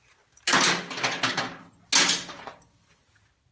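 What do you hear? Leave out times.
Metal tire chains clattering and jingling as they are lifted and dropped.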